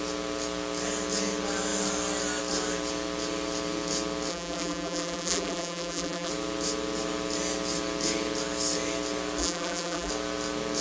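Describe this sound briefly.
Steady electrical mains hum and buzz, with many unchanging tones stacked over one another and a crackle of static on top.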